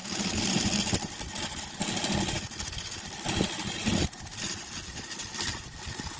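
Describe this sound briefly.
A turning tool cutting into a segmented wood blank spinning on a wood lathe, with the lathe running: a continuous rough shaving and scraping noise full of short knocks.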